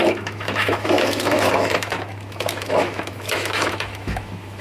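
Handling noise from an LED light-bar wiring harness being uncoiled and spread out across a countertop: the wires rustle and scrape in irregular bursts. A faint steady low hum sits underneath.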